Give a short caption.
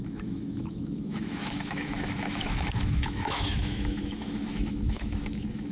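A steady low motor hum.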